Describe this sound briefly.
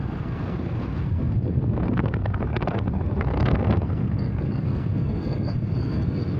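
Wind rushing over the microphone on top of a moving vehicle's steady low rumble.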